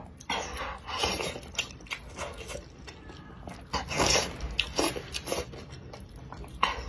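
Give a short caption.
Close-miked slurping and chewing of handmade wide noodles in a spicy broth, in irregular loud bursts.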